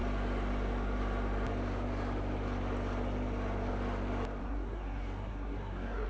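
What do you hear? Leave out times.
Small garden tractor's engine running steadily with a low hum.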